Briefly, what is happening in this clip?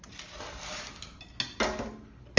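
Metal spatula scraping and clinking against a metal oven tray lined with baking paper as a pizza slice is worked loose and lifted.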